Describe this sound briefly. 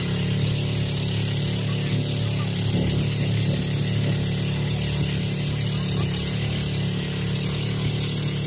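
Outrigger boat (bangka) engine running steadily at cruising speed, a low even drone, with a hiss of wind and water over it.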